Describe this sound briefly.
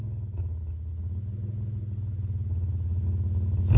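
Naturally aspirated Dodge Stealth R/T V6 idling through a 3SX downpipe, high-flow cat and 2.5-inch Maximal single-shot muffler.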